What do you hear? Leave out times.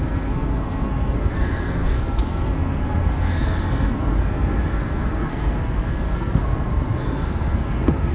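Steady low outdoor rumble, like traffic noise or wind on the microphone, with no speech.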